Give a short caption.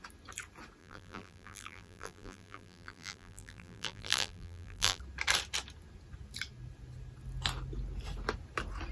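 Close-miked chewing of crunchy nacho chips topped with ground beef and cheese: faint, irregular crunches and mouth sounds.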